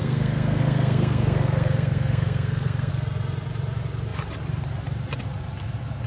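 A motor vehicle's engine running as a steady low hum that swells about a second in and then eases off, with a few short, sharp high sounds near the end.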